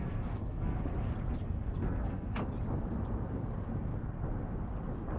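Wind buffeting the microphone: a steady low rumble with irregular faint crackles.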